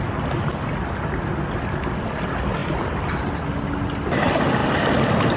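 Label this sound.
water waves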